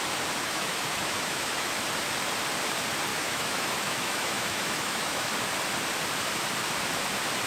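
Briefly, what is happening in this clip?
Waterfall pouring.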